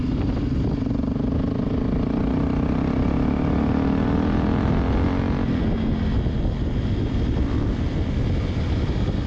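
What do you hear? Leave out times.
Single-cylinder engine of a Honda XR Tornado dual-sport motorcycle running under way, its pitch shifting up and down several times as the throttle and gears change.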